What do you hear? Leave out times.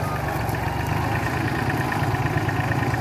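VST mini tractor's diesel engine running steadily while the tractor drives through the crop with the boom sprayer working.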